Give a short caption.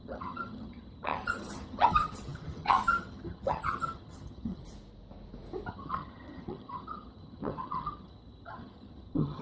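Small dog making short whimpers and snuffling noises in irregular bursts throughout.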